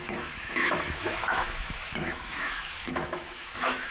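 Metal ladle stirring and scraping mashed roasted eggplant (baingan bharta) around a steel kadhai while the food sizzles in the hot pan. The scrapes come irregularly, about one a second.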